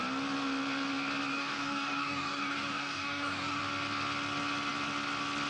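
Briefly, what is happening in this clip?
Rally car engine heard from inside the cabin.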